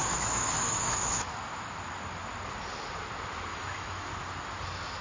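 Steady, high-pitched insect trilling, such as chirping crickets, with no words over it. About a second in it drops abruptly to a fainter level and then carries on steadily.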